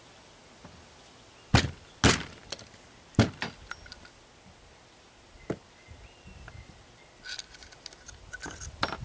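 A few sharp knocks about one and a half to three and a half seconds in: a nail punch struck to drive the spent primer out of a shotgun hull's primer pocket, one more lighter knock after. Near the end come light metallic clicks and clinks of small metal parts being handled.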